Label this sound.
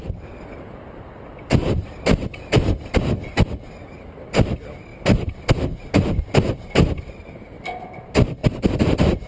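balloon burner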